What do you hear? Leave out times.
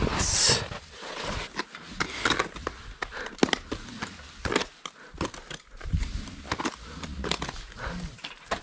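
A climber moving on snow with gear: irregular clicks, scrapes and crunches.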